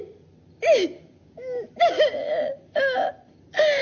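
A woman crying in a string of short, high-pitched whimpering wails, each bending up and down in pitch, with one longer drawn-out cry in the middle.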